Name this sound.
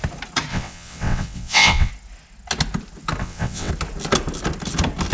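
ratchet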